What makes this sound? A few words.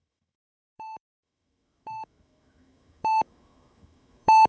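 heart monitor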